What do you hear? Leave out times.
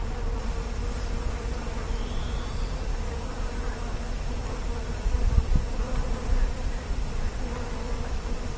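Steady insect buzzing, an even hum that holds the same pitch throughout, over a low rumble of wind on the microphone.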